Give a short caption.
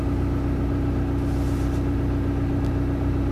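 Mitsubishi Delica D5's engine idling steadily, heard from inside the cabin.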